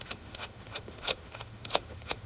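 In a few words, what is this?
battery terminal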